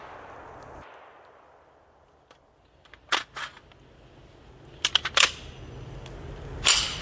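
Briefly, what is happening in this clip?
FN PS90 5.7x28mm semi-automatic bullpup carbine fired as fast as the trigger can be pulled to empty the magazine.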